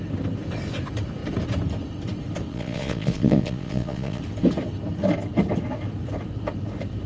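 Rustling and handling of small packages in plastic bags, with a sharp knock about halfway through and a few lighter knocks after it.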